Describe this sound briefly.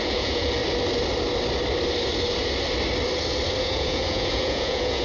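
Boeing 787-8's Rolls-Royce Trent 1000 jet engines running at taxi power as the airliner rolls past: a steady jet whine over a loud rushing hiss.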